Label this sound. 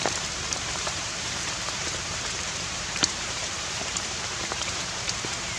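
background hiss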